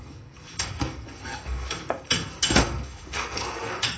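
Fabric rustling and brushing right at the microphone, mixed with a few light clicks and knocks of handling.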